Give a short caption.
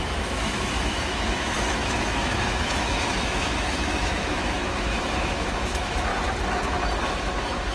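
Heritage passenger carriages rolling slowly past on the track: a steady low rumble of wheels on rails that does not let up.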